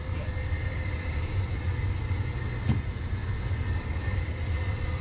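Steady low hum of running machinery in a commercial hydronic boiler room (circulator pumps and boilers), with faint steady whining tones above it. One sharp knock comes about three seconds in.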